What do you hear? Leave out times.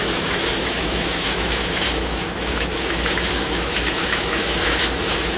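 Gloved hands rubbing and squishing texturizer cream through short curly hair, a soft continuous rustling with a few light clicks, over a faint steady hum.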